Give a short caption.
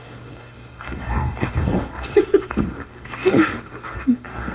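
German shepherds play-fighting over a toy.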